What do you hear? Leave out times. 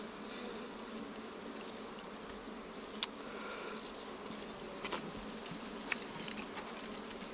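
Honey bees buzzing in a steady drone around a freshly cut wild honeycomb, with scattered small clicks from handling the comb.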